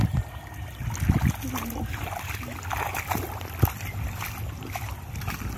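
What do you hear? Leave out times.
Rubber boots and gloved hands working in a flooded, muddy rice paddy: repeated splashing and sloshing of shallow water and mud as clumps of weeds are pulled up. A steady low rumble of wind on the microphone runs underneath.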